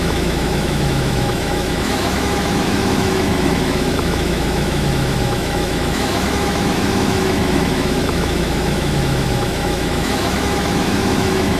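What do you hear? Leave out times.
Mercedes-Benz E-Class engine idling steadily just after starting, heard from inside the cabin.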